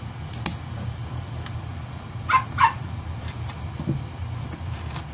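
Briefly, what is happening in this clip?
Small hammer tapping a utility-knife blade to chip wood out of a block: a quick run of about a dozen sharp taps.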